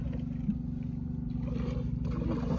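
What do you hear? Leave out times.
A motor engine running steadily with an even hum.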